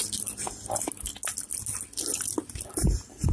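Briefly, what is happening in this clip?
A person chewing and biting crunchy food close to the microphone, an irregular run of crunches and mouth clicks.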